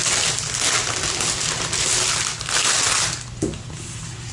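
Clear plastic sheeting crinkling as it is lifted and handled, dying down about three seconds in.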